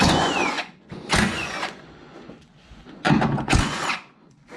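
Cordless electric ratchet (Milwaukee M12) running in four short bursts, its motor pitch sweeping up and falling away each time, as it spins off the 13 mm nuts holding the MINI's modular front end.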